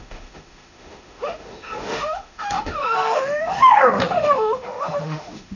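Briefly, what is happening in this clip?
Nine-week-old puppies whining and yelping.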